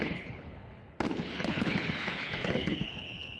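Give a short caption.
Aerial fireworks display over water.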